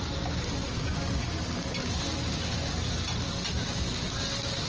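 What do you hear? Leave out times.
Food frying on a steel teppanyaki griddle.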